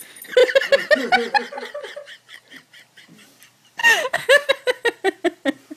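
Human laughter in two bouts of rapid, breathy pulses, the first about half a second in and the second starting around the middle: laughing at a puppy's reaction to a squeezed lemon.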